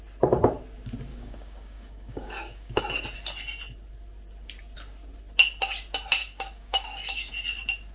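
A metal teaspoon stirring kefir in a ceramic mug, clinking against the sides in two runs of sharp strikes. A short dull thump about half a second in.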